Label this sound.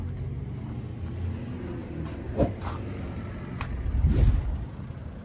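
vehicle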